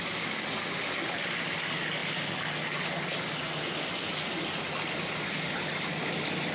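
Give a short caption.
Steady hiss of falling or running water, even and unbroken, with a faint low hum beneath and a few soft clicks.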